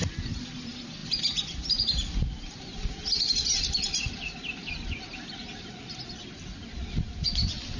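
Birds chirping and twittering in several short bursts, over a low, uneven rumble.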